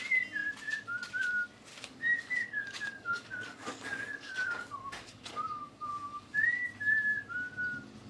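A person whistling a slow tune, one clear note at a time with small slides between them, over scattered light taps and knocks. Near the end a lower held note comes in.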